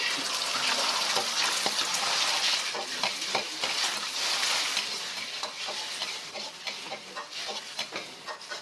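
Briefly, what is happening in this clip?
Beaten egg with green onion poured into a hot, oiled wok.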